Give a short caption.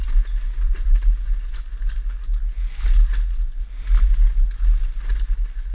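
Wind buffeting the microphone and tyres rolling fast over dry, dusty dirt as a Santa Cruz V10 downhill mountain bike descends a trail, with a deep rumble throughout and a rushing noise that swells and fades. Frequent short clicks and knocks from the bike hitting bumps and stones.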